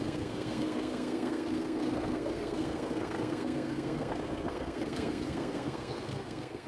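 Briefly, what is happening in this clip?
The motorcycle engine of a Philippine tricycle running steadily while underway.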